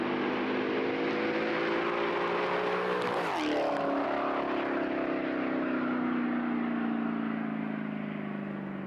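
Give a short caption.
Maserati GranTurismo S's V8, straight-piped with an X-pipe, at full throttle.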